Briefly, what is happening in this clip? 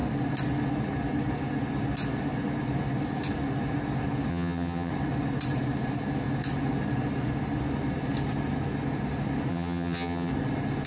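Kitchen scissors snipping around a slice of bread to cut out its centre.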